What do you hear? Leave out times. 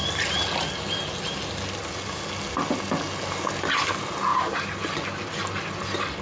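Masala gravy sizzling in a pan while a thick onion-and-curd paste is stirred into it with a slotted metal ladle. Now and then the ladle clicks against the pan.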